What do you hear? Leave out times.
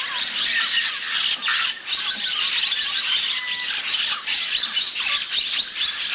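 A flock of orange-cheeked parrots calling: a dense, continuous chatter of many short, overlapping squawks and chirps.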